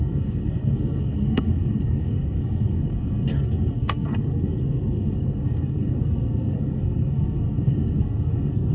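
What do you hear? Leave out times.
Steady low rumble inside a jet airliner's cabin as it taxis on the ground, with the engines at idle and the wheels rolling over the taxiway.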